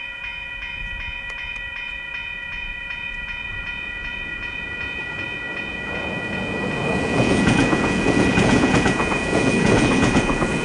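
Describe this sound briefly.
AM-class electric multiple unit running through a station.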